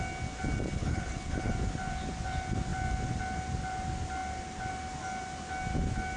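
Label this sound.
warning signal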